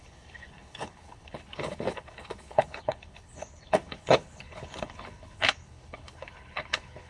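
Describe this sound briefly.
Scattered clicks, knocks and rattles of a plastic battery tray and hand tools being handled as the tray is unbolted and lifted out of the engine bay, over a steady low hum.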